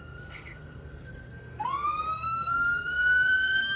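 Emergency vehicle sirens wailing. A fainter one holds a steady tone, then nearly two seconds in a much louder one starts low and rises slowly in pitch.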